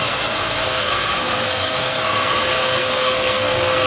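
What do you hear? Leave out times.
Sawmill machinery running steadily: a log band saw mill with its dust-extraction blower, giving an even, airy hum with hiss and a few held tones. The sound stays level throughout.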